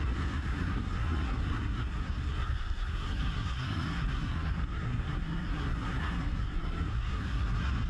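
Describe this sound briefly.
Bajaj Pulsar 200's stock single-cylinder four-stroke engine with an aftermarket exhaust, running hard at high revs on a race track, with wind rush over the microphone.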